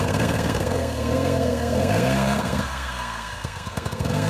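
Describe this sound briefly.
A dirt bike engine revving up and down again and again as the rider works the bike over a log on a steep slope.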